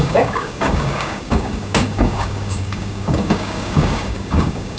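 Footsteps and small knocks on a wooden floor, scattered and irregular, over a low steady hum.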